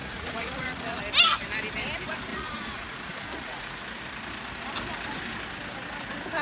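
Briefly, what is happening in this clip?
A passenger van's engine idling steadily, with snatches of conversation over it.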